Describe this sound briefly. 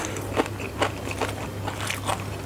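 Close-miked eating of fried flat rice noodles: chewing and biting mouth sounds, with the wooden spoon scraping noodles off the banana leaf.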